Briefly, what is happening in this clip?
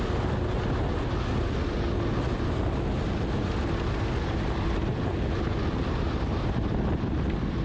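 Snowmobile running steadily, with heavy wind noise on the microphone.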